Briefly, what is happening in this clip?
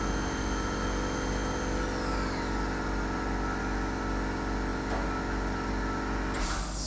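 Syil X5 Pro CNC milling machine running: a steady, layered machine hum and whine.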